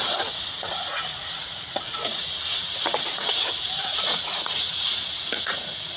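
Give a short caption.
Chopped onions and green chillies frying with spices in oil in a large metal karahi, a steady sizzle throughout. A metal spatula stirs and scrapes the pan, with repeated sharp clacks against the metal.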